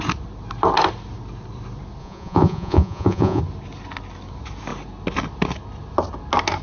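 Plastic supplement tubs and a shaker bottle being handled: screw lids twisted and clicked, containers knocked and set down, in a series of short clicks, knocks and scrapes, loudest about a second in.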